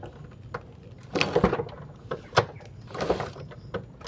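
A few short metallic clicks and scrapes from a screwdriver working against the flywheel rotor of a small motorcycle engine, spaced about a second apart.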